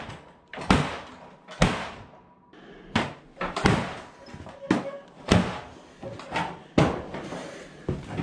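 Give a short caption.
KA-BAR tanto fighting knife with a 1095 Cro-Van steel blade stabbed over and over into a car door's sheet metal, and later into a wooden board.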